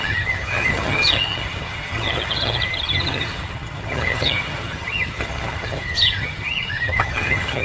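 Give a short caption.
Birdsong.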